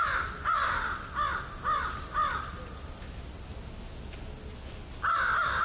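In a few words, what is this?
animal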